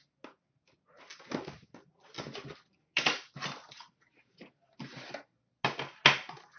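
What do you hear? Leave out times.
Hands handling trading-card packaging and cards: an irregular run of short rustles, scrapes and clicks, with a couple of brief pauses.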